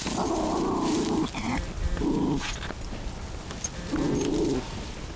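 Chihuahua growling in three low, rough growls, the first the longest.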